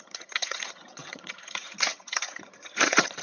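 Foil wrapper of a Pokémon card booster pack crinkling as it is torn open, in irregular rustles with a louder burst near the end.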